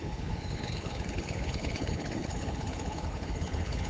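Wind buffeting the microphone with a rough, irregular rumble, over the sound of an approaching CSX diesel locomotive. A grade-crossing bell rings faintly above it.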